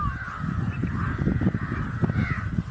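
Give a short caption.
A chorus of birds calling, many short curved chirping calls overlapping, over an uneven low rumble that swells and fades.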